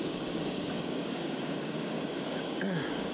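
Steady rush of fast, churning river water below a dam. There is a short thump about two and a half seconds in.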